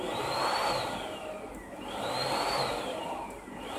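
Cold spark (cold fireworks) machine jetting in pulses after being started by remote: three surging whooshes about two seconds apart, each with a whine that rises and then falls away.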